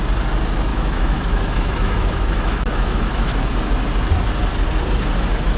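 Diesel tractor engine idling, a steady low rumble.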